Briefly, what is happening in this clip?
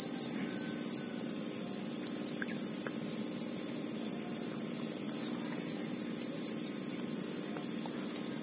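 Insects trilling steadily at two high pitches.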